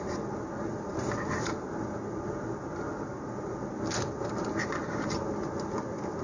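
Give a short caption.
Scattered light clicks and rustles from handling a vinyl decal and the rocket's clear plastic fins.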